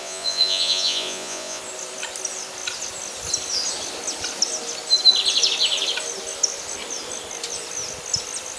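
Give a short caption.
Countryside ambience of insects and birds: a dense, high chirring throughout.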